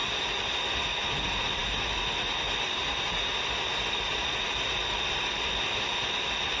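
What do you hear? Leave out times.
Steady hiss of static from a C. Crane Skywave SSB 2 portable radio's speaker, tuned to the 124.100 MHz air band with no station transmitting.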